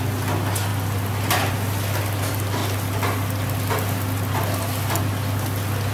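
Kebab skewers sizzling over a charcoal grill in a steady hiss, with a few short crackles from the fire, over a constant low hum.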